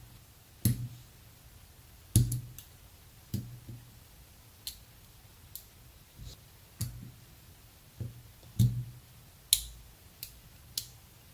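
Small neodymium magnetic balls clicking together as clusters and rods of them are snapped onto a magnetic-ball sculpture: sharp clicks about once a second, several with a dull knock beneath.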